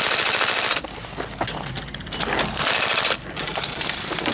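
Airsoft electric gun (AEG) firing on full auto: a rattling burst of about a second, then a shorter half-second burst about two and a half seconds in.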